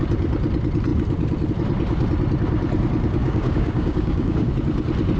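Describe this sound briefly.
Small outrigger fishing boat's (bangka) engine running loud and steady under way, a rapid even putter with no change in speed.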